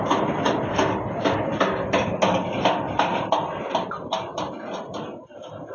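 Heavy cargo truck driving past and pulling away, with a rhythmic clatter of about three clacks a second over its rumble that fades as it moves off.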